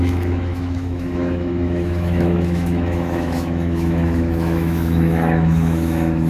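An engine running steadily, a low droning hum whose pitch shifts slightly about one and a half seconds in.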